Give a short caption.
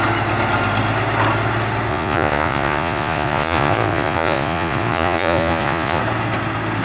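Komatsu PC130 hydraulic excavator working: its diesel engine runs steadily under load, with high squeals and whine from the boom, bucket and tracks. Rocks and dirt clatter and knock as the bucket loads the dump truck bed.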